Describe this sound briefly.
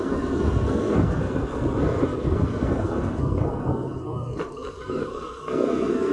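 Motorcycle ride with wind rushing over the microphone and the engine running.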